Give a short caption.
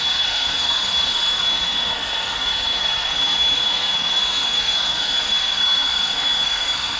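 Battery-powered heat gun running steadily, its fan blowing hot air with a high whine over the heat shrink on a crimped 35 mm² battery cable lug.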